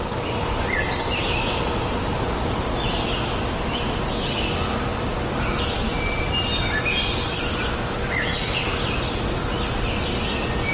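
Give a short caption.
Many birds chirping in short calls of varying pitch, faint, over a low steady background noise.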